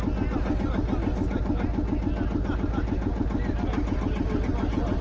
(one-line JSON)
{"title": "Thwing, UK - Field Marshall Tractors", "date": "2016-06-25 13:30:00", "description": "Recorded at a Farm machinery and Tractor sale ... the tractors are warmed up prior to the auction ... one tractor fires up followed by another at 04:40 approx. ... lavalier mics clipped to baseball cap ... focus tends to waiver as my head moves ...", "latitude": "54.11", "longitude": "-0.42", "altitude": "107", "timezone": "Europe/London"}